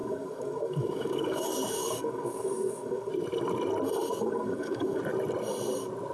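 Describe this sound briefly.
Underwater sound of a scuba diver breathing through a regulator.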